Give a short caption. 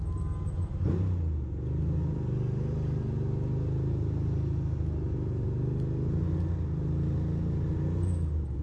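2006 Ducati Monster 620's air-cooled L-twin engine running at low speed in traffic, its revs rising and falling repeatedly as the throttle is opened and closed.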